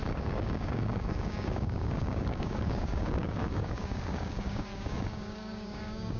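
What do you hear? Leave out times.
DJI Phantom quadcopter's electric motors and propellers buzzing in flight, picked up by the GoPro slung beneath it, with wind rushing over the microphone.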